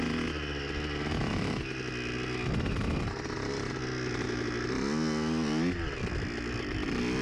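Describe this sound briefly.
A Honda motocross bike's engine revving up and down under throttle as it is ridden along a dirt trail and across grass, its pitch rising and falling with each burst of throttle.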